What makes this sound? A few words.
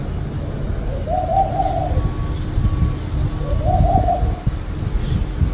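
dove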